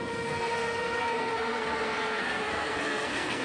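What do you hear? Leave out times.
Freight train passing close by.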